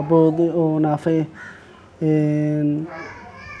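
Speech only: a man talking in Somali, with a short pause and then one vowel held steady for most of a second about two seconds in.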